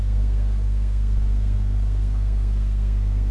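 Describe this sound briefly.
Steady low electrical hum with a constant hiss, unchanging throughout; no distinct strokes or other sounds stand out above it.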